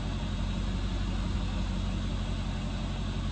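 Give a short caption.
A vehicle engine running steadily.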